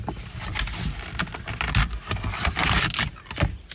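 A bundle of cardboard Little Trees air fresheners on a car's rearview mirror rustling and clicking against each other as one more is pushed onto the crowded mirror, with scattered sharp clicks and a few dull bumps from handling.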